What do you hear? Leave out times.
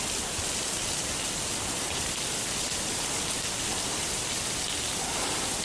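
Steady rain-like hiss, sitting mostly in the upper range, dotted with scattered faint ticks.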